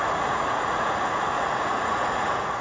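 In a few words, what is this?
noise, connector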